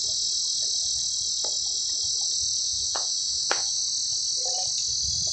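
Steady, high-pitched drone of insects in the summer foliage, with a few faint clicks.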